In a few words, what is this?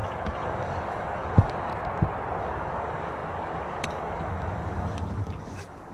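ambient noise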